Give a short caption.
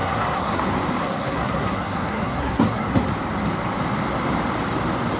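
Steady vehicle noise.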